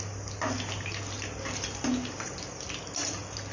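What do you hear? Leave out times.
Masala-coated fish slices shallow-frying in oil in a nonstick pan.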